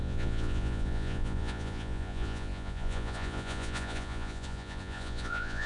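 Young Adana pigeons being tossed up and taking off, with a few wing flaps over a steady low rumble; a warbling whistle starts near the end.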